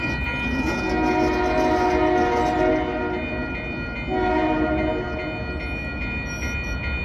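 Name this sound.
train horn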